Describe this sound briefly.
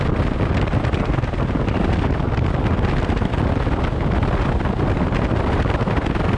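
Steady wind rush buffeting the camera microphone of a Daelim Daystar motorcycle riding at road speed, with the bike's running and road noise mixed in beneath it.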